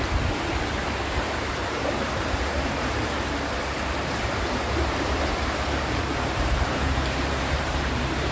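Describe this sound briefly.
A natural stream rushing over rocks, giving a steady hiss of flowing water.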